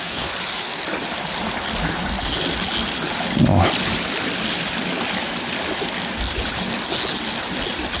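Spinning reel being cranked, a fast mechanical ticking whir that starts and stops, as the lure is reeled in against a snag. A short low sound comes about three and a half seconds in.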